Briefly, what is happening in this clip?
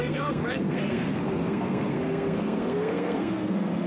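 A pack of 410 sprint cars' V8 engines racing on a dirt oval, several engines overlapping, their pitch rising and falling continuously as the cars accelerate, lift and pass.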